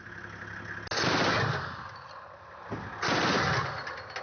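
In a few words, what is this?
machine gun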